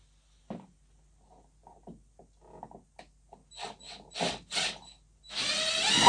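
Cordless drill-driver driving a Torx screw into the tailgate handle, running for about a second and a half near the end, rising in pitch and stopping suddenly. Before it, a few light clicks and taps of handling.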